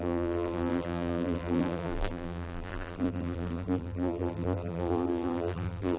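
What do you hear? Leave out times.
KTM 500 EXC's single-cylinder four-stroke engine, heard from the rider's seat, revving up and falling back again and again with the throttle on a motocross lap.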